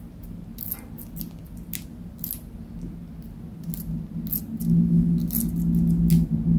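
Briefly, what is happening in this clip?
Budgerigar nibbling fresh leafy greens: faint, crisp beak clicks and snips at an irregular pace.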